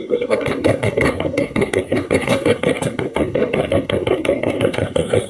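Scratch-off lottery ticket being scratched, quick repeated scraping strokes over the coating, several a second, stopping abruptly near the end.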